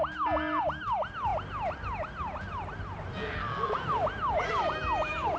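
Police car siren wailing in a fast up-and-down yelp, its pitch cycling about three times a second. A second siren joins in about three seconds in, so the two overlap.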